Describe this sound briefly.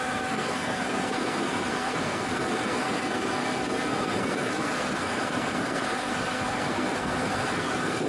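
Kubota DC-105X combine harvester's diesel engine running steadily while the unloading auger discharges rice grain. There is a steady whine over a dense, even mechanical rumble.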